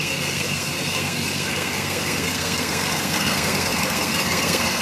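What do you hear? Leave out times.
Chevrolet 350 small-block V8, bored .060 over with an RV towing cam and a Quadrajet carburetor, idling steadily through headers while it warms up after a cold start. The owner puts its poor running down to a gummed-up carburetor and fuel that is probably half water from bad ethanol gas.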